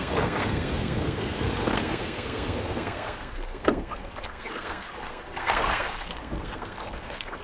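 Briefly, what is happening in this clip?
Steady heavy rain with thunder rumbling and swelling under it.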